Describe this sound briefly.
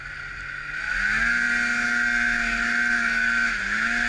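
Knocks and bumps on the microphone over a snowmobile's 800 two-stroke engine idling.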